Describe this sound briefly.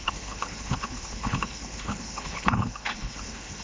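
Outdoor night ambience: a steady high-pitched hiss with scattered short knocks and clatter.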